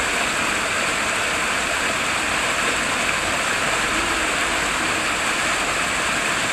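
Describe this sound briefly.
Flowing water rippling and rushing steadily, a constant hiss of moving water with no change.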